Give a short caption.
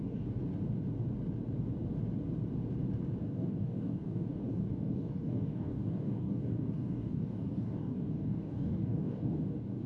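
Cabin noise inside a Southwest Boeing 737 in flight: the jet engines and the air rushing past the fuselage make a steady, loud, low rushing noise with a faint even hum running through it.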